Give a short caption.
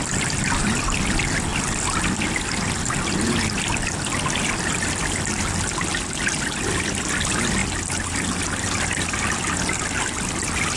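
Water spraying steadily from the jets of an inflatable sprinkler splash pad and splashing down onto its wet plastic mat.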